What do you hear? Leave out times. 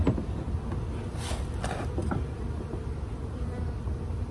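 Honeybees buzzing steadily around an open hive.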